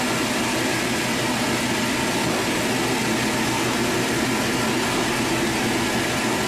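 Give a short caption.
Vertical band sawmill running steadily as its blade saws lengthwise through a log.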